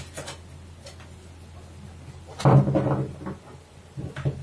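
A tarot deck being shuffled and handled by hand: a few short rustles and light taps, with quiet gaps between them.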